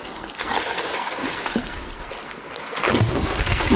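Shallow water splashing and sloshing as a hooked sea trout thrashes at the surface close in, growing louder about three seconds in.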